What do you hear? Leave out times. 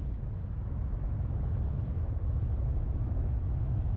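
Wind buffeting the microphone: a steady low rumble with a thinner hiss above it.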